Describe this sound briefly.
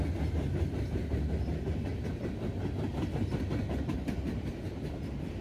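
Freight train cars (tank cars, hoppers and boxcars) rolling past at close range: a steady rumble of steel wheels on rail with a continuous clickety-clack over the rail joints.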